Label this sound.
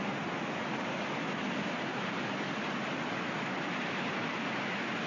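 surf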